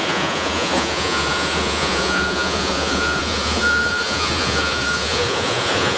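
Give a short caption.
Caterpillar 328C hydraulic excavator's diesel engine running under load, its note swelling and dropping as the arm works, with crunching of brick and timber as the bucket pulls at the walls.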